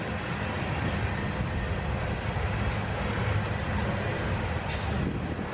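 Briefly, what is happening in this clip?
Freight train's tank cars and covered hoppers rolling past, a steady rumble of steel wheels on rail.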